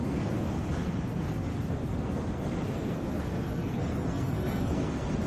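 A steady, loud, low rumbling noise with no clear rhythm or breaks.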